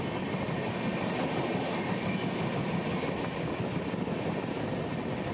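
Express passenger train running at speed: a steady, loud rumble of its wheels on the track.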